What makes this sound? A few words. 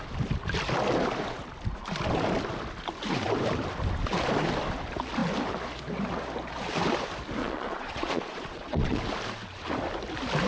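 kayak paddle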